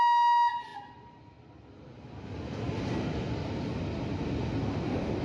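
Historic Berlin S-Bahn train sounds one short, loud, single-pitched horn blast, cut off under half a second in. The rumble of the train rolling into the underground station then builds steadily.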